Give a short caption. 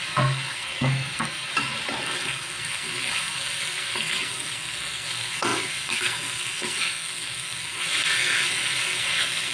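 Stir-fry sizzling in a metal wok as a spatula tosses bean sprouts, mushrooms and prawns, scraping and clinking against the pan in irregular knocks.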